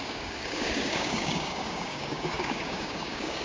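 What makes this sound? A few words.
sea waves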